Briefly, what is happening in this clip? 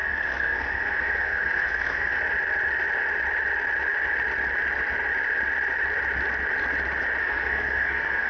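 Harley-Davidson V-twin engine running steadily as the motorcycle is ridden along a road.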